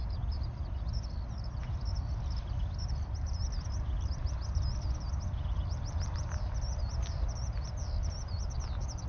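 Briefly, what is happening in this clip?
Many small birds chirping busily and continuously, over a steady low rumble on the microphone.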